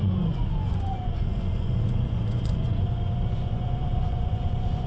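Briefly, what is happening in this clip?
VDL Citea LLE 120 city bus engine and Voith automatic gearbox, heard from inside the rear of the bus. It runs steadily under load.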